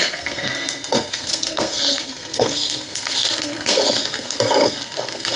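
Chopped green chillies roasting in a steel kadhai over a wood fire, with a light sizzle and a metal spatula scraping and tapping the pan several times as they are stirred.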